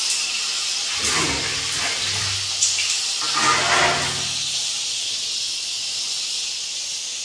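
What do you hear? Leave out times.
Handheld shower head spraying a steady hiss of water against the glass and tile walls of a shower, rinsing them, with a few brief louder splashes.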